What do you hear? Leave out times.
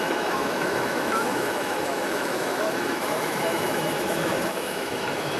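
Steady murmur of many indistinct voices from a crowd of visitors, with no single voice standing out.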